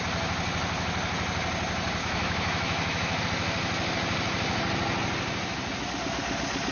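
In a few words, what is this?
band saw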